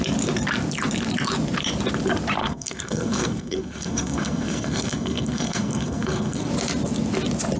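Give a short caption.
Close-miked chewing with small crunches: a mouthful of cucaron, a macaron with a crisp cookie base and chewy filling, chewed with the mouth closed.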